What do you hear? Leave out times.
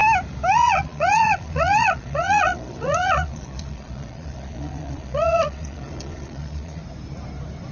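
Baby monkey crying again and again: short, high calls that rise and fall in pitch.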